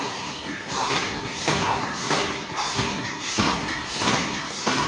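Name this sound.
punching bag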